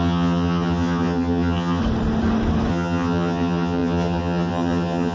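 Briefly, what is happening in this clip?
Motor traffic wading through a flooded street: a steady engine hum over a continuous rushing wash of water, with wind buffeting the microphone.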